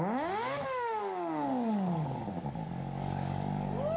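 Kawasaki ZX-25R's 250 cc inline-four idling through an aftermarket Villain muffler during a sound test. It is revved once, rising for about a second and sliding back down to idle, then blipped again near the end.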